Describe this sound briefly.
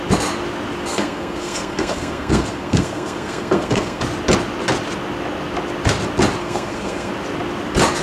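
Rolling pin and hands working rye bread dough on a stainless steel worktop: scattered light taps and knocks.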